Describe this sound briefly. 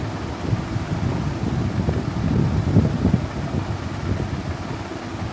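Low, uneven rumble of moving air buffeting the microphone, rising and falling in strength.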